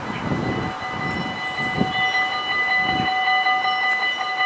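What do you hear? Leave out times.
An approaching train heard from a distance as a steady high-pitched whine of several tones.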